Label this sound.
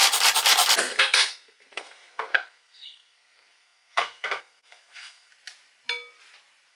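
hand chopper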